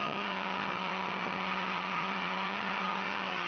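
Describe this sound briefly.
Snowmobile engine running steadily under way at speed.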